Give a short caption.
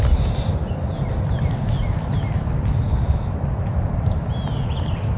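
Wild birds chirping, with many short, quick calls and falling notes, over a steady low rumble of wind on the microphone.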